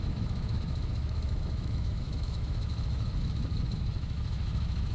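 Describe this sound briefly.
Harley-Davidson V-twin motorcycle engine running steadily under way, with wind rush.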